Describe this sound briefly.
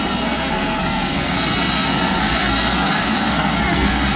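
Jet engines of a Boeing 777-300ER (GE90-115B) running with a loud, steady roar and a whine that slowly falls in pitch.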